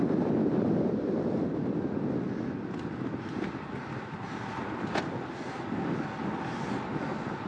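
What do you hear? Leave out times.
Wind rushing over the microphone of a road bike riding at about 47 km/h, mixed with tyre noise on asphalt.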